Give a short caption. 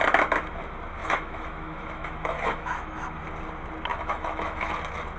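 Cardboard and plastic-wrapped exercise-bike parts being handled in a shipping box: irregular rustling, scraping and light knocks.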